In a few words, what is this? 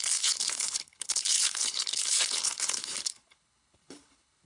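card pack wrapper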